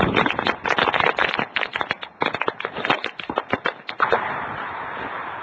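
Rapid, irregular clattering knocks for about five seconds, giving way to a steady rushing noise.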